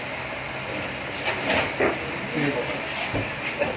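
Indistinct voices of people talking in the background over a steady hum, with a couple of faint knocks.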